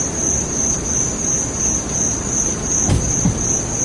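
Crickets chirping in a steady, evenly pulsing high trill, with a single sharp knock about three seconds in.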